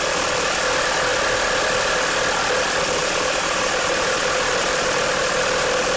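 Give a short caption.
Makita JR3050T corded reciprocating saw running steadily under load, its blade sawing through a thick timber beam studded with nails. The saw is pulled into the cut by a hanging 5 kg weight.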